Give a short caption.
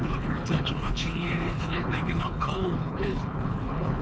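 Steady low rumble of engine and tyre noise heard inside a moving car's cabin.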